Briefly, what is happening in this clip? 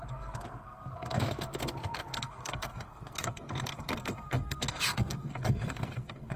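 Irregular clicks, scrapes and knocks of a hand screwdriver backing out the Torx screws of a car dashboard's metal radio mounting cage, with handling of the cage.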